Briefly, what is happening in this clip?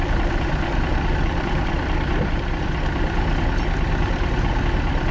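Heavy engine running steadily at idle.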